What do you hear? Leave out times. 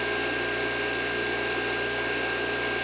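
Small DC motors of a toy borewell drilling rig running with a steady whine as the drill head spins in wet mud, with a mini water pump feeding water down a hose.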